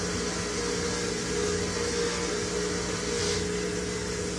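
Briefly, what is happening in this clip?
Bench-grinder motor spinning a wire brush wheel while brake caliper slider pins are held against it to clean them, making a steady motor hum under a scratchy hiss with brighter rasping spells.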